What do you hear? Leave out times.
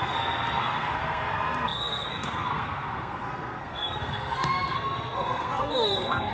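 The busy, echoing din of a convention-hall volleyball tournament: many voices of players and spectators, with volleyballs being struck during play. Several short, high whistle blasts from referees on the courts come through the din.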